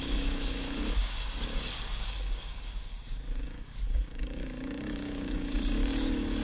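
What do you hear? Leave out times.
Husqvarna FE 450 single-cylinder four-stroke enduro engine running hard at speed, heard from the bike, with a steady rush of wind on the microphone.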